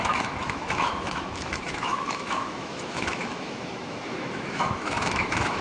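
Irregular light clicks and knocks, louder about two and a half seconds in and again near the end: handling noise and footsteps while working around wire birdcages.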